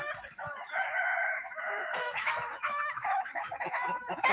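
Desi chickens perched in trees, roosters and hens clucking and calling over one another, with a louder rooster call near the end.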